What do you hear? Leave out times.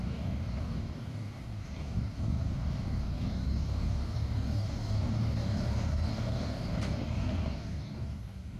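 Diesel engine of a loaded Condor dump truck running and pulling away under load.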